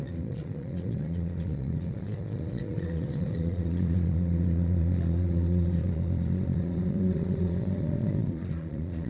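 Iveco Crossway Line Euro 6 coach heard from inside the passenger cabin while under way: a steady, loud engine and road drone with a thin whine slowly rising in pitch. The loudness dips briefly about eight and a half seconds in.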